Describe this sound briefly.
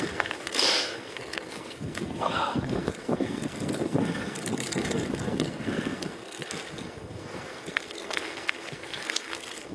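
A bicycle rolling along a tarmac road, with dense rapid ticking from its freewheel ratchet and rattling from its parts over the tyre noise.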